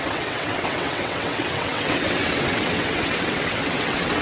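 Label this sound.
flowing water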